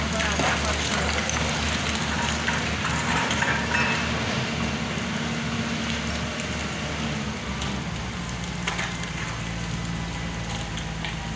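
Diesel engine of a Doosan wheeled excavator running steadily, with loose shale and slate crackling and clattering as rock is worked at the face. The engine note shifts about seven and a half seconds in.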